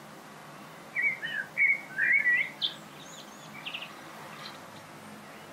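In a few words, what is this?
songbird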